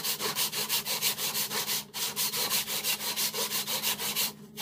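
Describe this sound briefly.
Hand saw cutting through a wooden board in fast, even back-and-forth strokes.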